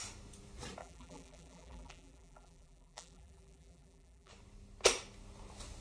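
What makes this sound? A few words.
impact gun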